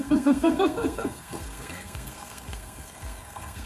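A woman laughs briefly at the start. Then spinach and its water sizzle quietly in a skillet on low heat while a silicone spatula stirs it.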